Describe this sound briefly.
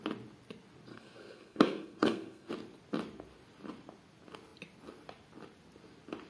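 A person biting and chewing a piece of edible chalk.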